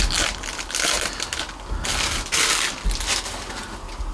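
Foil trading-card pack wrappers crinkling and tearing as packs are ripped open by hand, in several short faint rustles, the longest a little after two seconds in.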